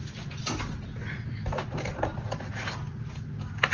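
Oracle cards being slid and picked up from a spread on a table: soft rubbing and scraping of card on card and table, with a few sharper ticks near the end.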